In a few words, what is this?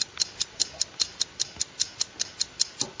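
clock ticking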